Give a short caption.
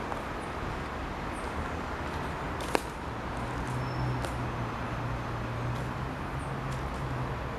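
Steady rumble of city traffic.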